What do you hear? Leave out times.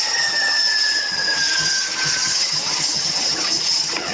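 Fireworks burning at close range: a steady high hiss with long whistles that slowly fall in pitch.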